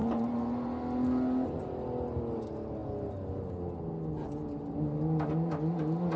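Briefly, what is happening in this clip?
Nissan RB26DETT twin-turbo straight-six of an R33 Skyline GT-R, heard loud from inside the cabin while driven hard on track. The engine pitch climbs under acceleration and falls away several times.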